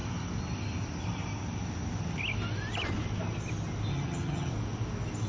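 Backyard ambience: a steady low hum, with a few faint short bird chirps about two seconds in and one brief sharp sound about two and a half seconds in.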